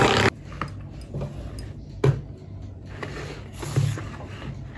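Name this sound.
spatula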